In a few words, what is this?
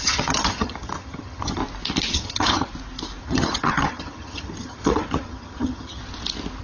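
paper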